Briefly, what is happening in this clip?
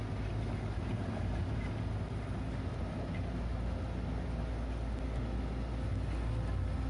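Hitachi Zaxis 130 amphibious excavator's diesel engine running steadily under load on its pontoon tracks.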